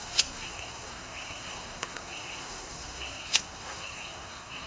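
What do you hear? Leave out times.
Bubblegum bubbles popping.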